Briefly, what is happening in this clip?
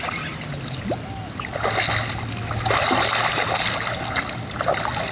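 Hooked bighead carp thrashing at the surface while being played on a fishing line, in three separate bouts of splashing, with quieter water lapping between them.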